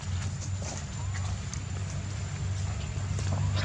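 Monkeys moving over dry ground, making scattered clicks and rustles, with a couple of short squeaks about a second in and near the end, over a steady low hum.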